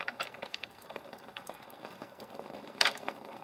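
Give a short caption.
Light clicks and taps of tools and loose bolts being handled at a Sta-Rite Dura-Jet spa pump's housing between runs of a cordless drill.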